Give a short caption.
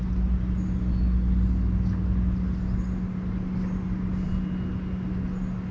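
Steady low hum of a boat motor running.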